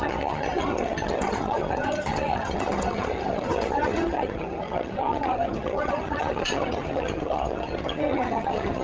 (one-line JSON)
{"title": "Marche Kermel, Rue de Essarts, Dakar, Senegal - food market", "date": "2020-02-26 15:06:00", "latitude": "14.67", "longitude": "-17.43", "altitude": "18", "timezone": "Africa/Dakar"}